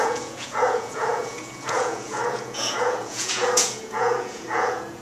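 A dog barking over and over at an even pace, about two barks a second.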